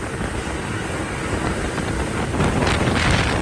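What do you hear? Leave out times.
A motor engine running steadily.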